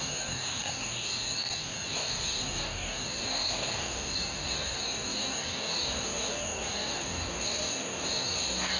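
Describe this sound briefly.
Steady high-pitched chirring of insects, crickets by the sound of it.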